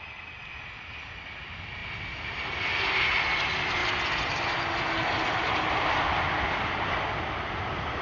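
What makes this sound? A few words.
jet airliner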